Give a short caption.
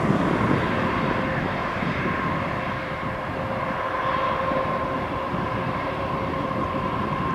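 Jet engines of a twin-engine airliner at takeoff power on the takeoff roll and climb-out.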